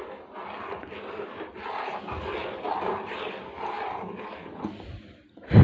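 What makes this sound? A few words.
spoon stirring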